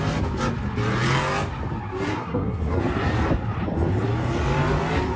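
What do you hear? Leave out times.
A car engine revving up and down over and over while its tyres squeal and skid without a break.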